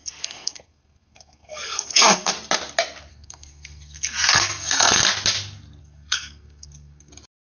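Kapton tape being pulled off the roll and wrapped tightly around a battery pack: two long noisy pulls, about one and a half seconds in and again about four seconds in, the second the louder, then a single click.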